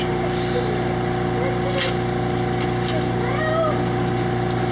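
A steady mechanical hum made of several fixed tones, with a few faint, short rising-and-falling calls in the middle and a few light clicks.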